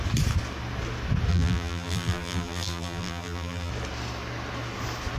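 Origami paper being handled and folded: soft crinkles and a few sharp crisp clicks of the paper, with dull thumps of hands against the surface, over a steady low hum.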